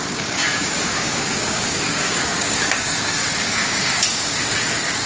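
Industrial bubble-type leafy vegetable washing machine running: a steady mechanical hum mixed with the rush of aerated, circulating water, with two short clicks about two and a half and four seconds in.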